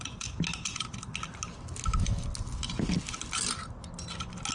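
Steel feeler gauge blades clinking and scraping as a blade is slid under a camshaft lobe to check intake valve clearance on a Yamaha YZ450F cylinder head. Irregular light metallic clicks, with a dull bump about halfway.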